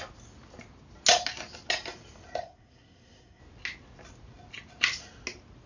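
Wire cutters snipping and clicking at the electric motor's wires: a scatter of short, sharp clicks and snips, the loudest about one and a half seconds in.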